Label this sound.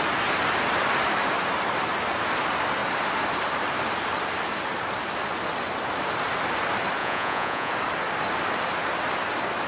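cricket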